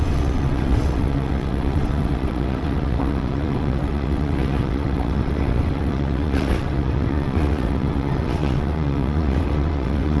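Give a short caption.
Diesel railcar heard from inside while running along the line: a steady low engine hum and wheel rumble on the rails, with scattered short clicks.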